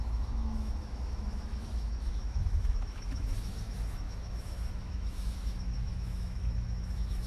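An insect trilling steadily at a high pitch with a fast, even pulse, over a low rumble and a few soft rustles.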